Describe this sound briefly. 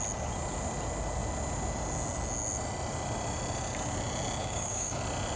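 Propeller and motor of a large electric RC aerobatic plane, an Addiction XL, as a low rushing noise that slowly grows louder while the plane comes in on its landing approach.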